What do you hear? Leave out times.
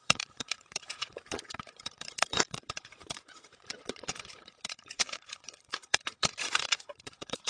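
A hammer striking the old spokes of a 70cc motorcycle wheel to cut them off the hub: one sharp metallic blow.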